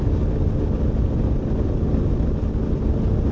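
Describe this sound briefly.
Adventure motorcycle cruising at a steady highway speed: the engine holds an even drone that never changes pitch, under a heavy low rush of wind on the microphone.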